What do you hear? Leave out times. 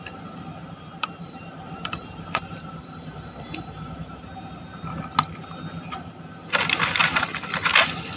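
Plastic film crinkling and rustling as hands handle an earbuds charging case.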